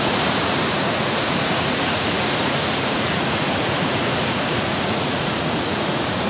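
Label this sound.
ocean surf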